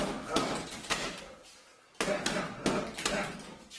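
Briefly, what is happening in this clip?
Gloved punches and kicks landing on a hanging heavy bag.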